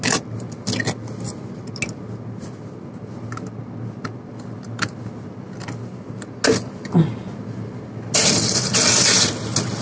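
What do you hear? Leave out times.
Two eggs tapped and cracked against a ceramic bowl and broken into it.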